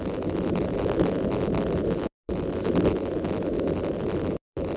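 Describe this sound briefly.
Wind buffeting the nest-cam microphone: a steady low rumble.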